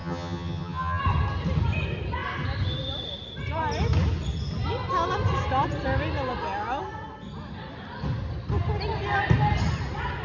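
Players' voices calling and shouting across a gymnasium, with a ball bouncing on the wooden floor several times in the large, echoing hall.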